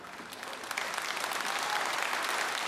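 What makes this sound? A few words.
crowd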